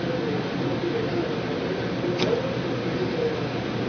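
The plastic clips of a phone frame clicking as a plastic opening tool pries it loose: one sharp click at the start and a fainter one about two and a half seconds in, over steady room noise.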